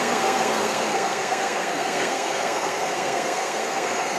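Cockpit noise of a light single-engine piston aircraft on the runway after landing: the engine runs steadily with a dense hiss, easing off slightly in loudness.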